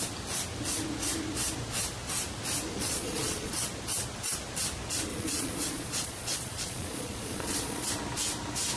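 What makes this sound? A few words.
safety razor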